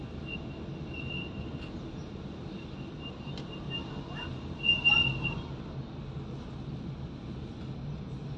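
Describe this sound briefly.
Car driving on a rural road, heard from inside the cabin: a steady low engine and tyre drone.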